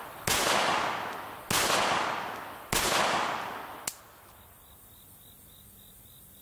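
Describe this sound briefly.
Savage Model 1907 .380 ACP pocket pistol firing two strings of shots.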